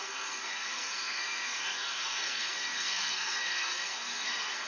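A motor running steadily: an even, high hiss with a faint thin whine, unchanging throughout.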